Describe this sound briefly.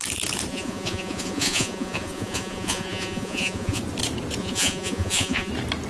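Cooked crab legs being cut and cracked open with shears: irregular sharp cracks and crunches of the shell.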